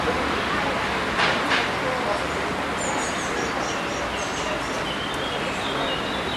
L'Aquila, Villa Comunale - 2017-05-22 09-Villa Comunale
L'Aquila AQ, Italy, 22 May 2017, 15:57